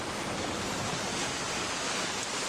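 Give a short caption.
Sea surf breaking and washing around the legs of a metal frame, with wind buffeting the microphone: a loud, steady rush of noise.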